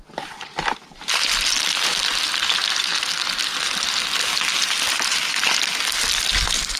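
Pieces of cornmeal-breaded tilapia frying in hot oil in a pan, a steady sizzle full of small crackles that starts suddenly about a second in, after a few soft handling clicks.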